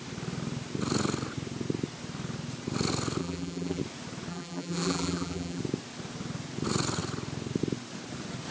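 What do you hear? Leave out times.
Domestic cat purring right against the microphone.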